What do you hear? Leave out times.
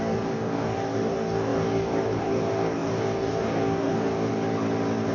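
Vecoplan 35/8/2V wood chipper-shredder just started and running empty.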